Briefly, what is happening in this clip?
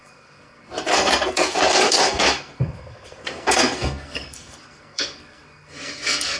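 A hand file rasping on a metal casting clamped in a bench vise, roughing it down by hand.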